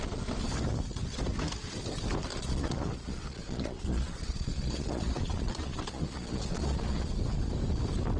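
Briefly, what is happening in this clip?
Mountain bike riding fast down a dirt forest trail, heard through an on-board camera microphone: heavy wind noise buffeting the mic over tyre rumble, with frequent short clattering knocks as the bike goes over bumps.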